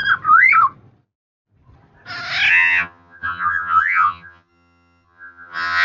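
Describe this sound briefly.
Black-naped oriole (kepodang emas) calls from a bird-trapping lure recording: a run of short repeated notes early on.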